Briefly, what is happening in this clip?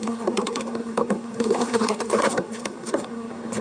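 Clear disc-tip stylus tapping and scratching on a tablet's glass screen while drawing.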